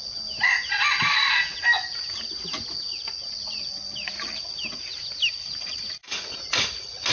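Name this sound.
rooster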